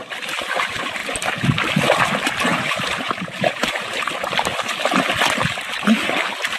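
A dog wallowing and rolling in a muddy puddle: irregular wet splashing of mud and water, louder from about one and a half seconds in.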